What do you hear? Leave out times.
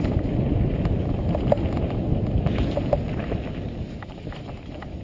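Wind buffeting a helmet camera's microphone with mountain bike tyres rumbling over a dirt trail, broken by a few sharp clacks from the bike on bumps.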